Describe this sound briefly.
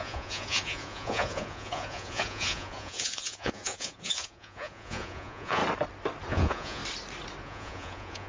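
Irregular clicks, knocks and metal clinking from handling a ratchet strap with steel hooks and a plastic Argo super track on its wheel.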